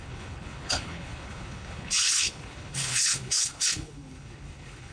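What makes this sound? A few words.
hiss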